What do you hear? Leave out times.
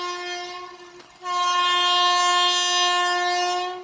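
WAP-7 electric locomotive's horn sounding three long blasts as the express approaches at speed, the third dropping in pitch as the locomotive passes.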